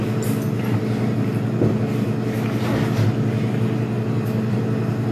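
Steady low electrical hum with several even tones, from a household appliance motor running, and a faint click about one and a half seconds in.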